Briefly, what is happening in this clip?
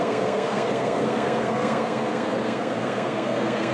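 A pack of USRA stock cars racing on a dirt oval, their V8 engines running hard together in a steady, loud drone. Several engine pitches waver up and down as the cars go through the turns and down the straight.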